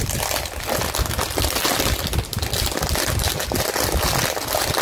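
Clear plastic film wrapped around a rolled diamond painting canvas crinkling and crackling as it is handled.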